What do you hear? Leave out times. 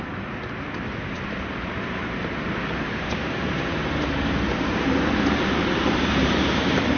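Tobu 9000 series electric train approaching.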